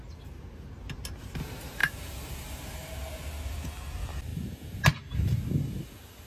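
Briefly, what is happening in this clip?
Sharp metal strikes, about ten spread through, as a tyre bar and hammer work the bead of a truck tyre on its steel wheel rim.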